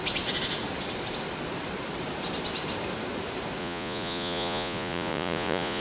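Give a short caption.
Small songbirds calling in the forest: short, high chirps, each a quick rattle of notes, about ten at irregular intervals over a faint steady background hiss.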